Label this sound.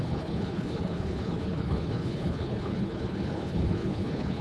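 car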